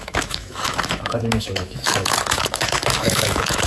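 Foil-lined paper wrapper of a Fue Ramune candy pack being torn open and crinkled by hand, crackling most densely in the second half.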